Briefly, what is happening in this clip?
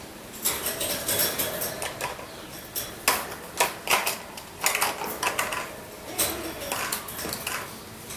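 Crow moving and pecking about the wire floor of its metal cage: irregular sharp metallic clicks, taps and rattles.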